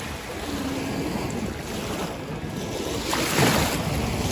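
Small waves lapping and washing, with wind rumbling on the microphone; a louder wash of water comes about three and a half seconds in.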